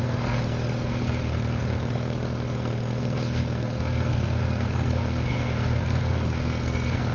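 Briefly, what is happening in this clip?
Heavily loaded logging truck's diesel engine running steadily at low speed under its load of logs.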